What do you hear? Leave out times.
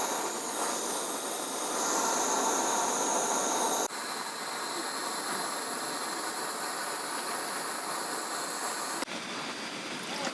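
Handheld gas cooking torch hissing steadily as its flame caramelises sugar on halved bananas, in two stretches split by an edit.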